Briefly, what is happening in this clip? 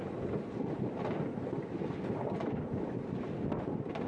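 Distant fireworks and firecrackers going off without a break, their many bangs merging into a steady rumble with sharper cracks scattered through it.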